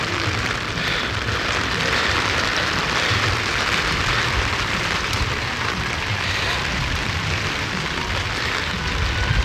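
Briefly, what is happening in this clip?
Rain falling steadily: an even, unbroken hiss of drops.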